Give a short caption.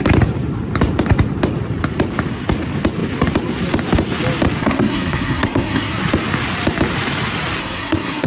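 Fireworks display: a rapid, irregular barrage of sharp bangs from bursting aerial shells.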